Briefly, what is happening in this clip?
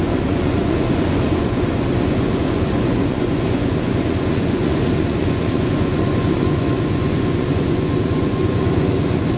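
Diesel locomotives of an approaching train running steadily, their engine note growing slowly louder.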